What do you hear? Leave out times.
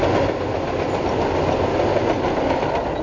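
Shantui crawler bulldozer's diesel engine running steadily under load, with the clatter of its steel tracks as it pushes and levels soil and stone.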